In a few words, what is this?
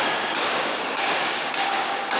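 forging hammer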